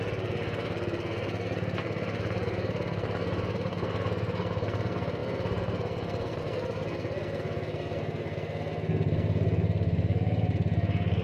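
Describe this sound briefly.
Sears Suburban 15 garden tractor engine running steadily while the tractor pulls on a chain hooked around a bush.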